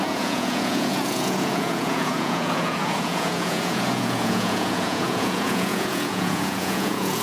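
Several dirt-track race car engines running hard around the oval, a loud continuous engine noise, with pitches rising and falling as cars accelerate and pass.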